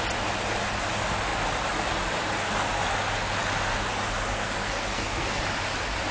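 Steady rush of water splashing into a koi pond from its return outlet, with feeding koi churning the surface. A faint low hum runs underneath.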